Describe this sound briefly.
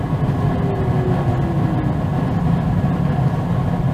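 ÖBB class 4124 electric multiple unit heard from the driver's cab.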